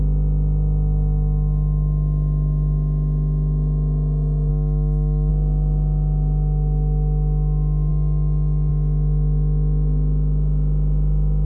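Steady electrical hum, a low buzz with a stack of overtones that never changes.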